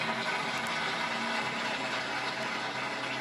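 Steady rush of running water with a faint low hum underneath, holding an even level throughout.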